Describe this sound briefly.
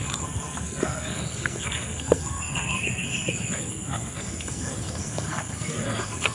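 Birds chirping over a steady high insect drone, with soft scattered clicks and scrapes of young coconut flesh being worked from the shell by hand.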